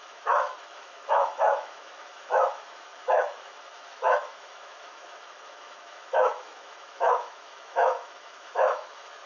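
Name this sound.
dog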